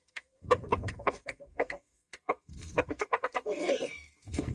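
Aseel rooster of the Cheena Lakha type clucking in three bursts of rapid, rasping notes with a pitched call in them. A longer call begins near the end.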